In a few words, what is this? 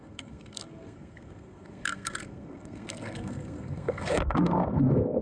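water splashing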